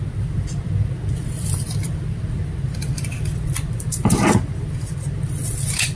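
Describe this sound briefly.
Scissors snipping strips of double-sided tape in scattered single cuts, mixed with light handling of the tape and card, over a faint low hum.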